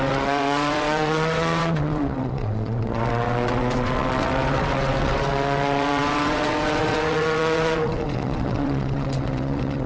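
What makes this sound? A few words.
car engine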